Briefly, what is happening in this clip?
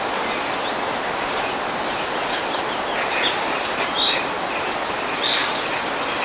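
Wild birds calling: many short, high chirps and whistles scattered over a steady background hiss.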